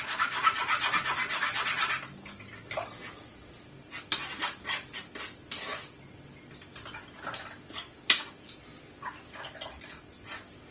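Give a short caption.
A spoon scraping and rubbing carrot pulp against a fine stainless steel mesh strainer, pressing the juice through.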